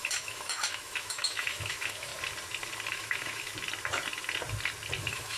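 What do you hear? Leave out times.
Sliced onions and garlic sizzling and crackling in hot oil in a stainless steel pot, stirred with a spatula.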